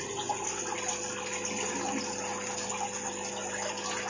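Aquarium equipment running steadily: water bubbling and trickling from the tank filtration and aeration over a steady electric hum.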